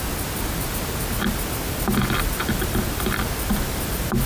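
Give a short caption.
Great tits landing, hopping and pecking grain on a wooden tray feeder: scattered irregular taps and knocks.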